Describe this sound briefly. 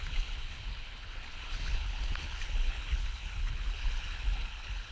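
Water rushing and splashing around an inflatable tube as it slides down an open water-park tube slide, a steady hiss over a low rumble.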